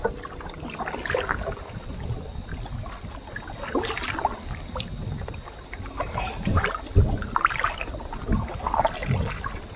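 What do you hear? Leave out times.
Wooden canoe paddle dipping and pulling through the water.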